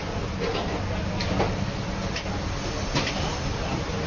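Steady low background rumble with a few brief clicks and taps scattered through it.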